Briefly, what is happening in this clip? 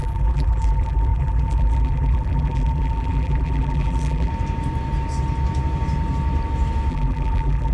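Steady low rumble of a moving passenger train heard from inside the carriage, wheels running on the rails, with a constant thin high tone over it and a few faint clicks.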